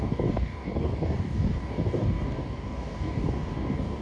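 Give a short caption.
Wind buffeting the microphone, an uneven low rumble, over a steady faint high tone.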